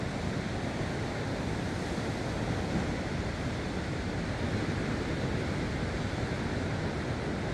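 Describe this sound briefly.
Steady surf of sea waves washing on a rocky shore, a constant low rush with some wind on the microphone.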